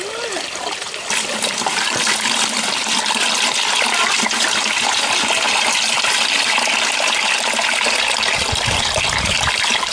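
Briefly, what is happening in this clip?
Muddy water pouring from a plastic jug into a plastic bucket partly filled with water, a steady trickle.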